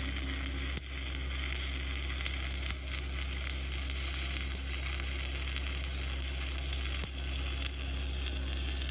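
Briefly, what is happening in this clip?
Stick-welding arc of a 1/8-inch 7018 low-hydrogen rod burning steadily at about 120 amps as it is dragged along the joint.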